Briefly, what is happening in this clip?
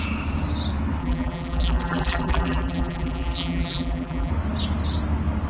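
Small birds chirping repeatedly over a steady low rumble.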